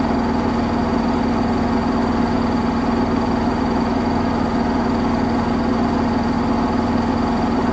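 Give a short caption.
Samsung Eco Bubble front-loading washing machine running its quick wash cycle with a steady, unchanging hum.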